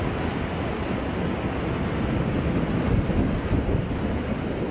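Steady rushing noise of the Bagmati River running in flood, with wind on the microphone.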